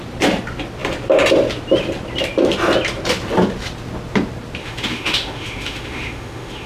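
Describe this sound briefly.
Handling noise from a trailer wiring harness and its plastic tube being worked and fed down through the opening behind a Jeep's taillight.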